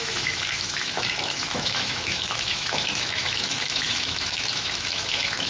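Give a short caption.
Marinated chicken 65 pieces deep-frying in hot oil in a kadai: a steady, dense crackling sizzle. A slotted metal spoon stirs the pieces through the oil, adding a few clicks and scrapes.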